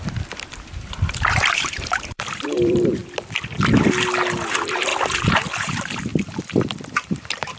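Water splashing and trickling as hands wash vegetables in a shallow pool, in many short irregular splashes. Two brief pitched calls sound about two and a half and four seconds in.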